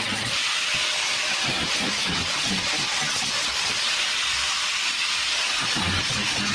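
Angle grinder with a cut-off disc cutting through the rusty sheet-steel floor of a truck cab: a loud, steady, high hissing grind.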